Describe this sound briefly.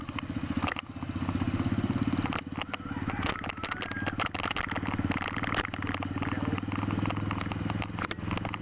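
Motorcycle engine running steadily while riding along, with frequent crackles over it.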